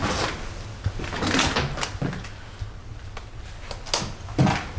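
Objects being handled and moved: a few rustles and knocks, with two sharper knocks a little after four seconds in, over a low steady rumble.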